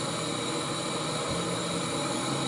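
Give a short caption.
Canister gas backpacking stove burning under a titanium pot of water, its burner giving a steady, even hiss.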